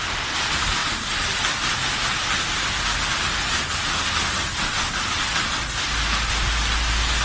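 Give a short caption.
Fire sprinkler head discharging water during a flow test: a steady, rain-like hiss of spray.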